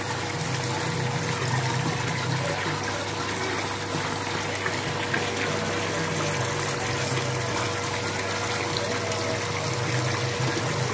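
Intex LED waterfall pouring a steady sheet of water into an above-ground pool, a constant splashing rush with a steady low hum underneath.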